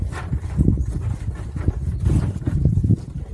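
A dog nosing and pawing at a small ball on a rug: a run of low, irregular thumps and scuffles that dies away near the end.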